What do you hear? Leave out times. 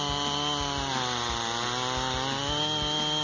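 Stihl MS660 two-stroke chainsaw with a Cross Performance ported cylinder kit, running at full throttle while cutting through red oak, its pitch wavering as the chain bogs and recovers.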